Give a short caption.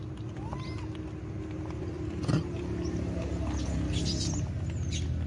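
Rhesus macaques giving a few short rising-and-falling coo calls and high squeaks, with scattered clicks and scuffs as they move over stony ground.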